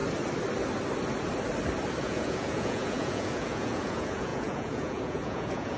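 Water rushing steadily as it cascades over boulders in a small waterfall. It drops off sharply near the end.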